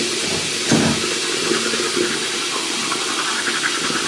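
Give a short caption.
Bathroom sink tap running steadily, a constant rushing hiss, with a few faint knocks and clicks.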